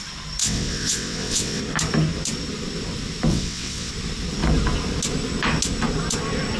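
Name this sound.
grill igniter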